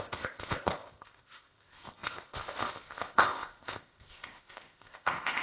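A deck of oracle and tarot cards shuffled by hand: a rapid, uneven run of papery flicks and snaps.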